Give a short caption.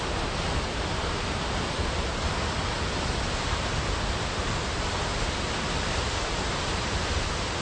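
Waterfall: a steady, unbroken rush of falling water.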